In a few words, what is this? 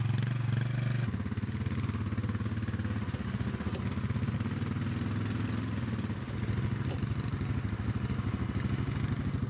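ATV engine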